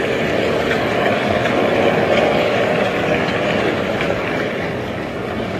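OO-gauge Hornby Terrier model locomotive and its open wagons running past on the track: a steady rattling rumble of small wheels on the rails with a few faint clicks. Loudest about one and a half seconds in, easing off a little toward the end as the train goes by.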